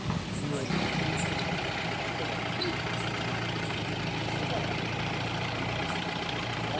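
A vehicle engine idling with a steady low hum and hiss, which gets louder about a second in, while voices talk in the background.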